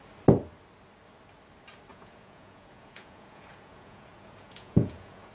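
Two dull thumps about four and a half seconds apart, each dying away quickly, with a few faint light ticks between them over quiet room tone.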